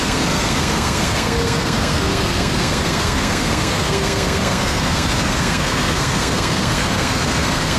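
Waterfall and white-water rapids rushing: a steady, unbroken roar of falling water.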